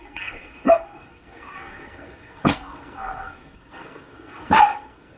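Pekingese dog barking: four short, sharp barks a second or two apart.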